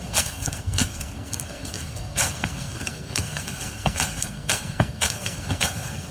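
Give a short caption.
Dry grass stems snapping one at a time as a clump of tall grass is cut down at the base.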